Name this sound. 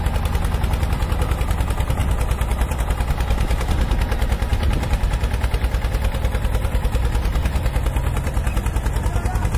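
tractor engine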